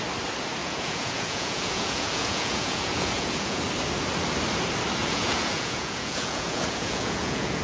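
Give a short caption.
Atlantic Ocean surf on a calm evening.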